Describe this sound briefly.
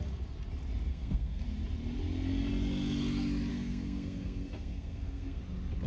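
Car driving slowly, heard from inside the cabin as a steady low rumble of engine and road.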